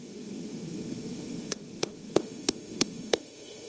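Steady hiss of background noise on the soundtrack, with a quick run of sharp clicks, about three a second, in the middle.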